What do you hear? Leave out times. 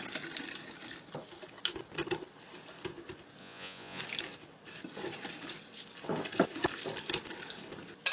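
Metal balloon whisk beating a liquid mixture in a glass bowl, its wires rattling and scraping against the glass.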